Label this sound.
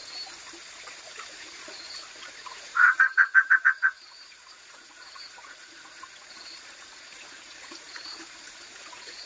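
frog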